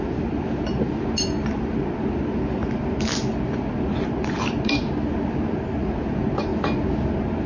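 Clinks and taps of glass, with a short hiss about three seconds in as the cap of a green glass bottle of sparkling water is twisted open. The loudest clink, about four and a half seconds in, rings briefly. A steady low hum lies underneath.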